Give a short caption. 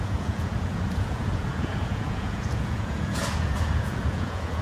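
City street traffic.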